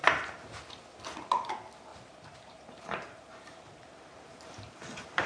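Wooden knobs of a Nina Ottosson Dog Turbo puzzle knocking and sliding in their channels as a dog pushes them with its nose: several sharp wooden clacks, the loudest just after the start, with a quieter stretch in the middle.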